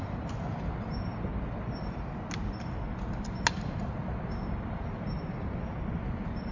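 Small hand hoe working stony soil, with a few sharp clinks of the blade striking stones, the loudest about three and a half seconds in.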